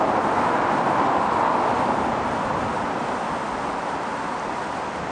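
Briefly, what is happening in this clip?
Steady rushing outdoor noise, with two short high whistles.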